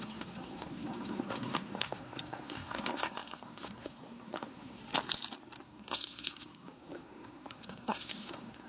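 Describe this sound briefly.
Small fork and tiny mesh strainer clicking and scraping against a miniature saucepan as macaroni is tipped into white sauce and stirred, over a faint crackling haze. The clicks come irregularly, many in a row.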